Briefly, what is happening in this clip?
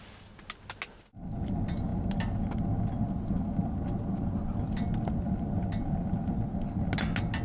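Firewood burning in a wood stove.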